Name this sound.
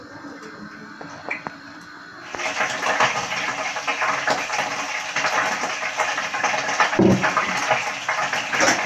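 frying pan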